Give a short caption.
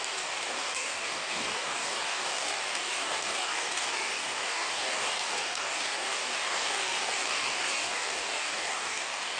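Steady rain falling, an even hiss with the patter of many small drops.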